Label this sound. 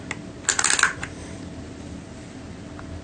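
multimeter dial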